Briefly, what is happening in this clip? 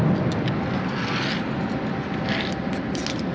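Light clicks and short scrapes of small stainless-steel rigging terminal parts being handled, over a steady low background rumble.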